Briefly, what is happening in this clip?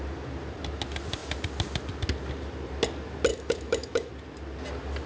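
Steady low hum of a commercial kitchen.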